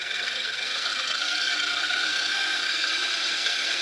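Small electric motor of a miniature working toy blender (Faz de Verdade) running, blending chocolate cake batter: a steady whine that rises slightly in pitch over the first two seconds, then holds.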